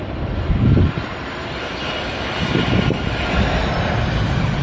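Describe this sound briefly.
Boeing 737 airliner's jet engines on final approach and flare: a steady rush with a high whine, growing louder as the plane comes closer.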